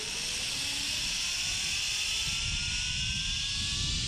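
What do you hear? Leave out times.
Zipline trolley pulleys running along a steel cable.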